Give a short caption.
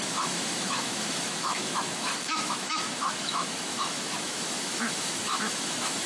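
Egyptian geese and their goslings giving short, scattered peeping and quacking calls while feeding.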